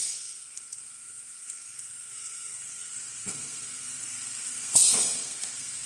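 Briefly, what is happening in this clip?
Semi-automatic labeling machine for chew sticks cycling.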